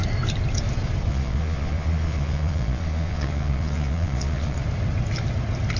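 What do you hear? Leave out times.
Semi-truck's diesel engine idling with a steady low rumble.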